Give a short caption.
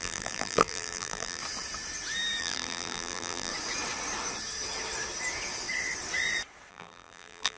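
Forest ambience with a steady high insect buzz.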